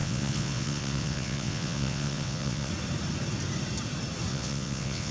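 Steady low rumbling noise with no distinct calls, knocks or other events standing out of it.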